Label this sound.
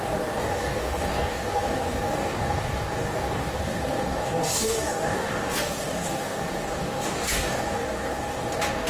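generator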